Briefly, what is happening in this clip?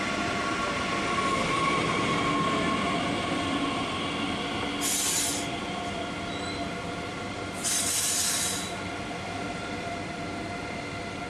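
A long ICE high-speed train rolling past on curved track, its wheels and running gear giving off several steady high-pitched squealing and whining tones.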